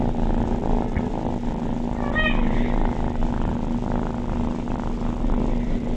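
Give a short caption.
A kitten purring steadily up close while it is being petted.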